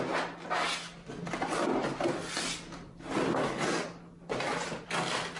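A flexible backdrop sheet being handled and pushed into a fabric photo light box: irregular rustling and rubbing against the box, with a louder bump about one and a half seconds in.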